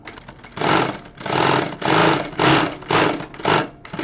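Industrial sewing machine driven by a servo motor, stitching in a series of short bursts about half a second long, starting and stopping repeatedly. Each burst speeds up and slows down again as the pedal is worked.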